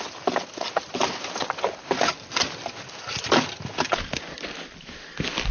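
Footsteps through dry forest floor litter: boots cracking and snapping dead twigs and branches and crunching leaves in an irregular series of sharp snaps, quieter in the last couple of seconds.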